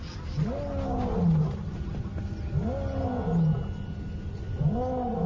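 Male African lion roaring: three deep grunting calls about two seconds apart, each rising then falling in pitch, from the tail of a roaring bout. It is a territorial roar proclaiming possession.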